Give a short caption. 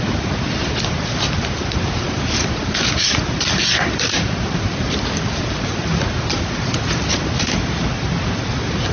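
A deck of Sirian Starseed tarot cards being shuffled by hand: faint, soft clusters of card rustles and flicks with pauses between them.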